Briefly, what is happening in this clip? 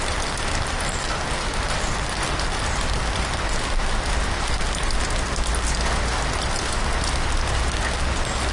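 Steady rain falling: an even hiss with the patter of separate drops.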